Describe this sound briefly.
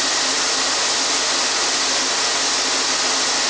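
Impeller of a Coanda-effect disk aircraft model running fast: a loud, steady rush of blown air with a faint steady hum.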